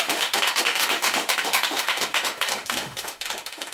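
Audience applauding with many quick, distinct hand claps, loudest in the first couple of seconds and thinning out toward the end.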